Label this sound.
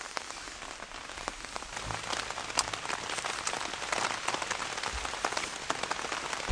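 rain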